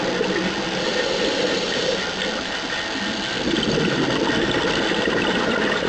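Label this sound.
scuba bubbles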